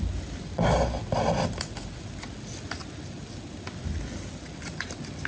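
Cut-out paper shapes being handled on a table: a sharp paper snip or crinkle about half a second in, and a few light clicks of paper being set down near the end.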